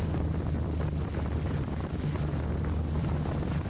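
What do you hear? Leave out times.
FPV drone's electric motors and propellers humming, heard close from the onboard camera, the pitch stepping up and down as the throttle changes, with wind rushing past the microphone.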